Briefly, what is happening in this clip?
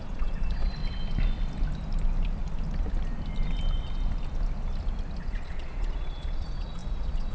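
Steady rush of running water, with faint, high, short chirps of birds scattered through it.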